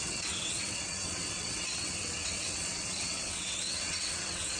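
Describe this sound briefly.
Toy coaxial RC helicopter's small electric motors whining high and steady.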